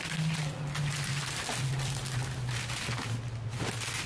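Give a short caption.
Thin plastic garbage bags crinkling and crackling as they are unfolded and handled, in an irregular run of sharp crackles.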